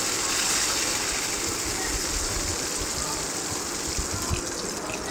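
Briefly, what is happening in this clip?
Bhetki fish steaks sizzling steadily as they shallow-fry in hot mustard oil in a stainless steel kadai, freshly turned with one side already fried.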